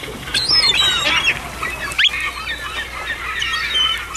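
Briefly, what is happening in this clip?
Shorebirds calling on a tidal mudflat.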